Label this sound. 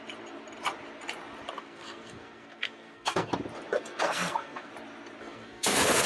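air blow gun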